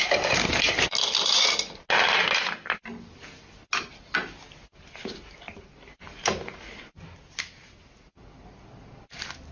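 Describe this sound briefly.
Food-preparation handling sounds: scattered clinks, scrapes and tearing or crinkling noises in short bursts with quiet pauses.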